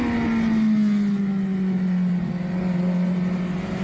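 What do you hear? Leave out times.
2007 Suzuki GSX-R750's inline-four engine heard onboard at speed on a racetrack.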